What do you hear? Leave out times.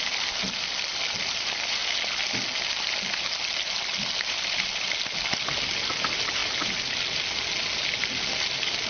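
Marinated chicken pieces shallow-frying in hot oil in a black iron wok.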